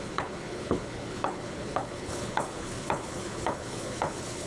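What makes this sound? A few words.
kitchen knife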